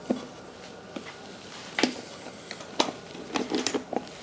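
Irregular clicks and light knocks as an air cleaner housing is pushed and fitted by hand onto a small engine's carburetor, with a quick cluster of clicks about three and a half seconds in.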